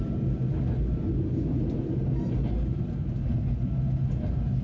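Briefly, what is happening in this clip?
Interior running noise of a narrow-gauge electric railcar in motion: a steady rumble of wheels on the track.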